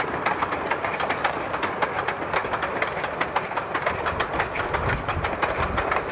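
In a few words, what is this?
train wagons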